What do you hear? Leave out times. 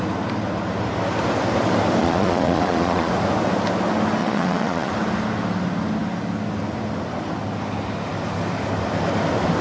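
Atlantic surf breaking on the beach.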